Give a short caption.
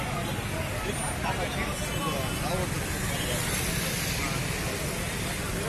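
Street noise of a crowd talking over road traffic.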